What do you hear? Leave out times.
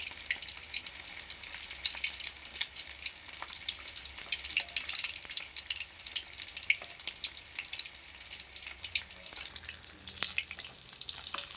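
Pieces of fish deep-frying in hot oil in a wok, the oil crackling and spitting.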